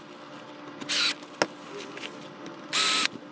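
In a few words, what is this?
drill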